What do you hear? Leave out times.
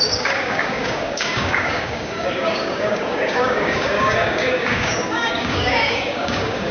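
Basketball dribbling and shoes on a hardwood gym floor, with spectators' voices echoing through the gymnasium.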